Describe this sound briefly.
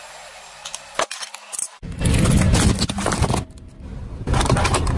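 A car tyre slowly rolling over and crushing plastic cups and other small objects, several times in a row.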